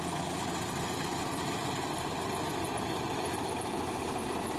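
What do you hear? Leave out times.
Tracked MS-1200 combine harvester running as it cuts standing crop: a steady drone of engine and threshing machinery that grows gradually louder.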